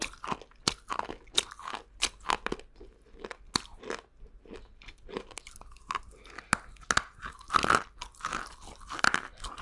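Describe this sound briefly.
A person biting and chewing crunchy clay.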